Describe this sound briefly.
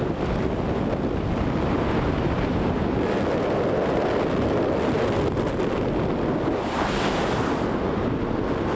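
Freefall wind rushing hard over the camera microphone during a tandem skydive, a loud, steady roar.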